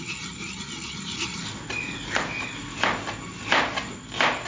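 Soaked poppy seeds being ground with a little water in a dori mortar: about four short pestle strokes, roughly one every 0.7 s, in the second half.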